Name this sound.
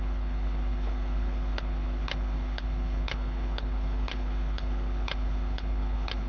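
computer mouse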